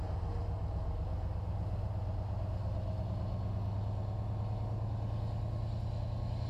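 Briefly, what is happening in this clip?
Diesel engine of a Colas Rail Class 70 freight locomotive (GE PowerHaul V16) running with a steady low drone as its train of hopper wagons passes.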